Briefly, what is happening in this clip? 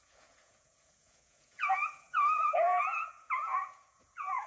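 Beagles giving tongue in short, high yelps.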